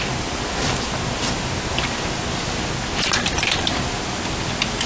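A few sharp clicks of a computer keyboard and mouse, a cluster about three seconds in and two more near the end, over a steady faint hiss.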